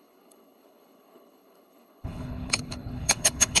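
Silence for about two seconds, then a wrench clicks as it loosens a car battery's negative terminal nut and the clamp comes off the post: about seven sharp metallic clicks in quick succession, over a steady low hum.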